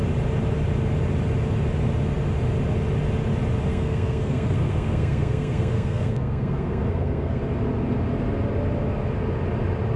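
Sling 4's turbocharged Rotax 914 four-cylinder engine and propeller droning steadily on final approach, heard from inside the cabin. About six seconds in, the high hiss drops away and the drone sounds duller.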